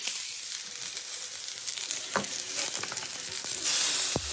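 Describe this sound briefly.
Tortillas topped with cheese and meat frying on a hot flat griddle, a steady sizzle that swells louder several times as green salsa is ladled onto them. A few light clicks of a utensil against the griddle.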